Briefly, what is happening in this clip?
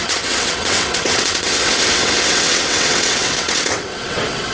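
Electric arc welding on a steel 55-gallon drum.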